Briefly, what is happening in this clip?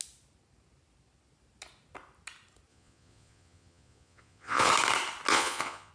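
Hands handling small plastic items: a toy case, glitter glue pens and a nail polish bottle.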